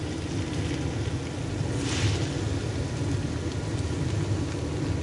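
Spaghetti tossed with metal tongs in a hot frying pan: a soft, steady sizzling hiss that swells briefly about two seconds in.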